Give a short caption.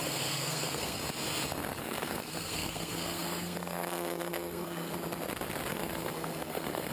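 An FPV drone's electric motors and propellers buzzing in flight, recorded on board: a steady hum over a dense rush of air, its pitch shifting slightly with the throttle.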